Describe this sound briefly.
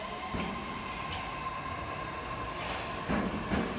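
An 81-722.1/723.1/724.1 'Yubileyny' metro train pulling away from a station.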